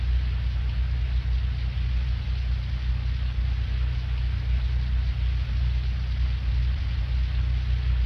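Film soundtrack's steady low industrial rumble with an even hiss over it: a droning ambient soundscape.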